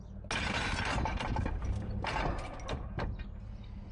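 Ford half-ton pickup backing slowly over gravel toward a nurse tank's hitch, its engine running steadily under two spells of loud crunching and popping from the gravel under the tyres: the first starts suddenly about half a second in, the second just past two seconds. A few separate clicks follow near the end.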